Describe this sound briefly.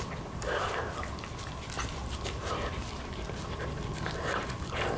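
Small dog eating food off the pages of an open paper comic book: quiet, irregular chewing with many small clicks and crunches.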